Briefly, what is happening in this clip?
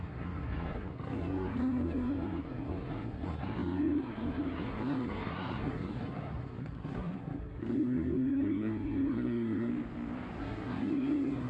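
A vehicle's engine at speed lapping a track.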